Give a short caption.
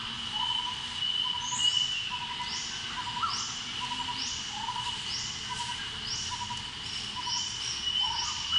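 Several small forest birds calling.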